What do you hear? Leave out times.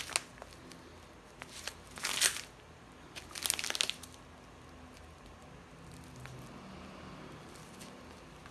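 Plastic pouches of sea salt crinkling as they are handled and turned over, in short irregular bursts.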